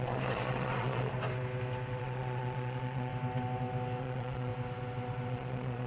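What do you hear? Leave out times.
An engine running steadily nearby, a low even hum with a few overtones that shift slightly in pitch now and then.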